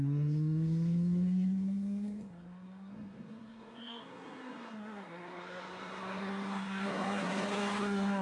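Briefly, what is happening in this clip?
Renault Clio rally car's engine revving hard, rising and falling in pitch with each gear change and lift-off as it is driven flat out through tight corners.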